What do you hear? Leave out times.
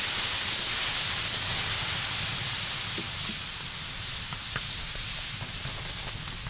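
Dough sizzling on a hot wood-fired saj dome.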